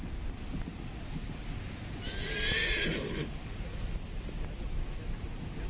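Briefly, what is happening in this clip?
Steady wind noise on the microphone.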